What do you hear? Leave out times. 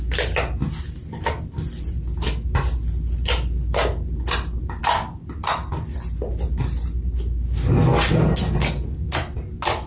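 Clear glitter slime being kneaded and squished by hand in a glass dish: irregular sharp clicks and pops as it is pressed and pulled.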